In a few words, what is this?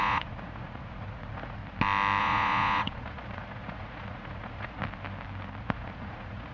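doorbell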